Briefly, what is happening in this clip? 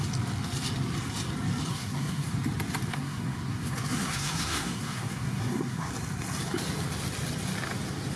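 Dry leaf litter crackling and rustling in short, irregular bursts as young macaques scuffle and play-wrestle on it, over a steady outdoor background hiss.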